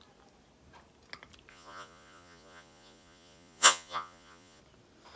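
Close mouth sounds of eating with the fingers: faint chewing and small lip smacks, then a loud sharp smack about three and a half seconds in, a smaller one right after, as food is sucked off the fingers, and a short sucking noise near the end.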